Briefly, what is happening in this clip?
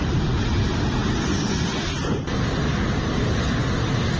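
F/A-18 Super Hornet jet engines running at full power for catapult launches from an aircraft carrier deck.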